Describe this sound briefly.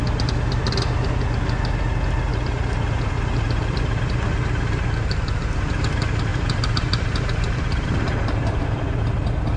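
Motorcycle engine running steadily at low revs as the bike is ridden slowly.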